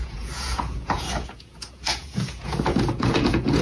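Light, irregular clicks and taps of small things being handled, with one sharper click about halfway and a quick run of small taps near the end.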